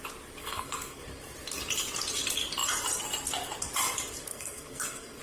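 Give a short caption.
Metal kitchen utensils clinking and knocking as an idiyappam press is handled and filled with dough.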